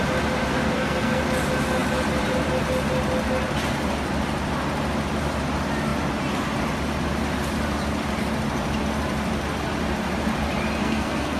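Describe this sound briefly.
MTR Kwun Tong line train at an underground platform.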